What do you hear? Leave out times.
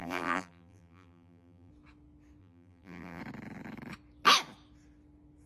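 A bulldog puppy growling and barking: about seven short rough growls in quick succession.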